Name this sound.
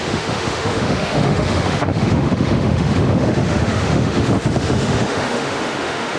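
wind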